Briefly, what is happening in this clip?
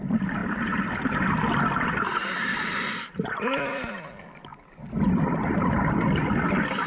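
Scuba diver breathing underwater through a regulator: a short hissing inhalation.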